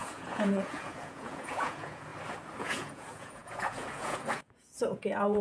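A nylon puffer jacket rustling as it is swung on and pulled over the shoulders, for about four and a half seconds. A woman's voice starts near the end.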